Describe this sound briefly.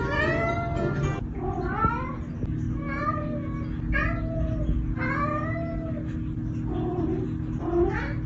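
Domestic cat meowing over and over.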